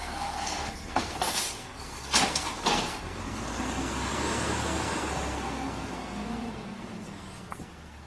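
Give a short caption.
Natural-gas Peterbilt 320 garbage truck with an automated side-loader arm working a curbside cart.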